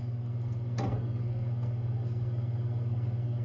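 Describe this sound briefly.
Tongs and a ladle clinking a few times against stainless steel pots while creamy sauce and pasta are mixed, over a steady low hum.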